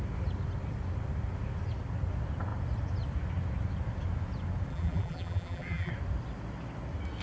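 Birds calling over a low steady rumble: a few faint short chirps, then two louder calls, each falling in pitch, about five and a half and seven seconds in.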